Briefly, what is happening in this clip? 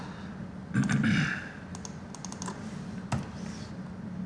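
Computer keyboard keys and mouse buttons clicking now and then as values are typed into fields.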